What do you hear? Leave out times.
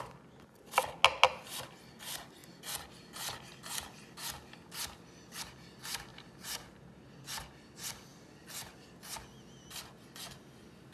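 Chef's knife dicing carrot strips on a wooden cutting board.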